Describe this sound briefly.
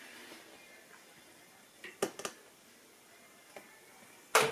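Fridge door and bottles clunking.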